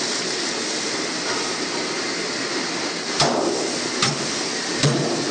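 Rice poured from a bowl into a large aluminium cooking pot of broth, over a steady rushing noise. Then three sharp knocks, under a second apart, as the bowl is struck against the pot's rim to shake out the last grains.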